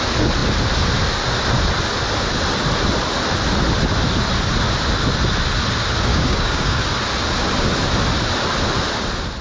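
Steady rush of a waterfall pouring from a hole in a rock face. It fades out near the end.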